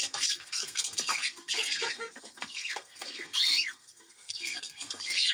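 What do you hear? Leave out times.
Goldfinches and canaries in an aviary chirping and twittering, many short, high calls overlapping, with now and then a flutter of wings.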